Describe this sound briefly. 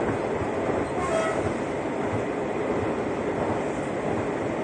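Cabin noise of an X73500 diesel railcar under way: a steady running rumble and hum.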